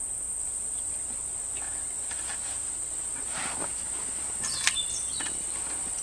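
Steady high-pitched chorus of insects trilling, with a few short bird chirps and a single sharp click about four and a half seconds in.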